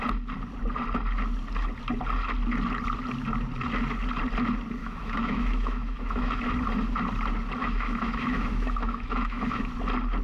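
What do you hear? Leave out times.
Water rushing and splashing along the hull of a Laser dinghy sailing fast in strong wind, mixed with wind buffeting the microphone. A steady, loud rushing with a deep rumble.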